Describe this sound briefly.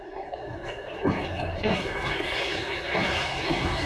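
Rohu fish pieces in masala sizzling in a non-stick wok, stirred with a wooden spatula that knocks against the pan now and then.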